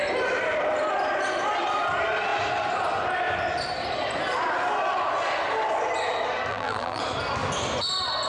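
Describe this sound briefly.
Sounds of a basketball game in a gymnasium: a basketball dribbling on the hardwood court, with overlapping voices of players, coaches and spectators carrying through the hall.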